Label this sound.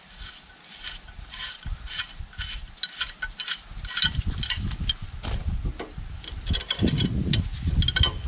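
pipe wrench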